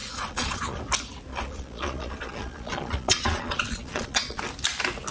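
Close-miked chewing and lip-smacking of fried quail: a run of irregular short clicks and smacks from the mouth.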